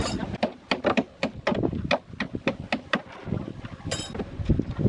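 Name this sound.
mold clamps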